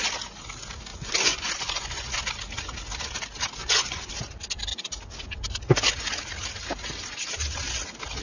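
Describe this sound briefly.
Crumpled paper rubbing and wiping across a glass front panel, in soft strokes.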